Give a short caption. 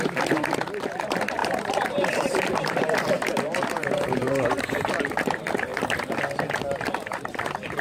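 Scattered hand clapping from a small crowd outdoors, with several people talking over it.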